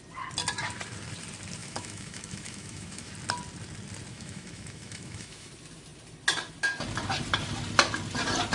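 Thai minced-pork omelette frying in oil in a steel wok, sizzling steadily, with a metal spatula scraping and clicking against the wok now and then as it is stirred. The sizzle grows louder near the end.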